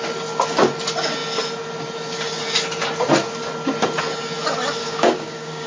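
Wooden wardrobe panels knocking and bumping as they are set upright and butted together by hand, with three sharper knocks spread through. A steady machine hum runs underneath.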